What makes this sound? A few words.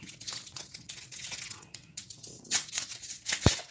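foil pack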